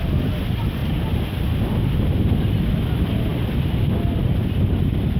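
Creek water rushing down a natural sandstone rock chute, a steady churning noise, with heavy wind buffeting on the microphone.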